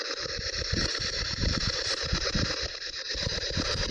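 SB11 spirit box sweeping through radio stations, giving a steady hiss of static chopped into fine regular steps, with irregular low thumps on the microphone throughout.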